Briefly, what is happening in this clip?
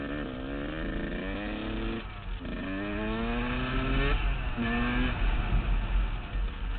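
2000 Yamaha YZ125's single-cylinder two-stroke engine accelerating through the gears.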